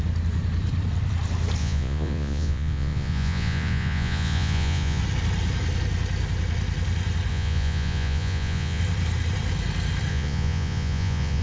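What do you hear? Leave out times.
Quad (ATV) engines idling steadily.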